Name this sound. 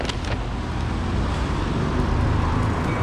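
traffic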